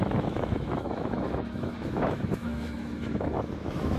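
Storm wind gusting hard and buffeting the microphone in a loud, rumbling roar, with sharp crackles as the gusts hit.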